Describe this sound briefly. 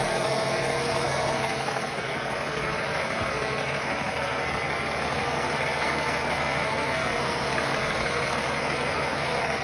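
Heavy truck diesel engine idling steadily, heard close up in the engine bay, on a truck whose overheating the owner puts down to an EGR cooler problem.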